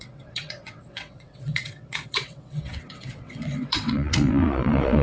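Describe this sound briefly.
Small clicks and taps of an amplifier circuit board and its aluminium heatsink being handled.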